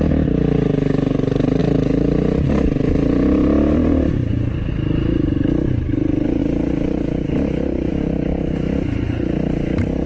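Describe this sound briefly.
Enduro dirt bike engine revving hard while being ridden, its pitch rising and falling repeatedly as the throttle is worked and gears change. Clattering knocks from the bike over rough ground come through at times.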